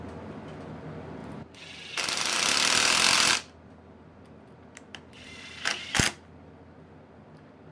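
Cordless power tool running a bolt down on the engine cover: one loud burst of about a second and a half, then a couple of short clicks and two shorter bursts ending in a sharp click about six seconds in.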